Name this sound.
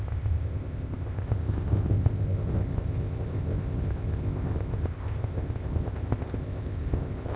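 truck engine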